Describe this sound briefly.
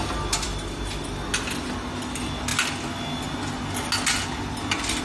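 Automatic screw fastening machine and its blow-type screw feeder at work.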